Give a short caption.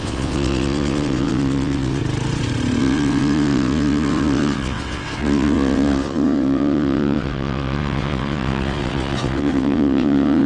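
Enduro dirt bike engine being ridden hard, revving up and easing off again and again, its pitch climbing in repeated runs as it accelerates and dropping back between them.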